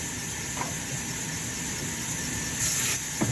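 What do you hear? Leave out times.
Sawmill band saw running steadily, its blade cutting through short logs fed by hand.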